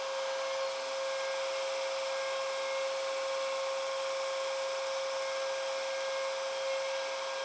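Small high-speed rotary spindle with a fine end mill running steadily: a constant high-pitched motor whine with no change in load.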